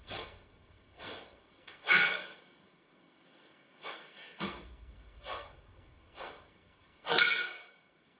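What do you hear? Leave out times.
A man's hard, rhythmic breathing while jerking a kettlebell overhead rep after rep.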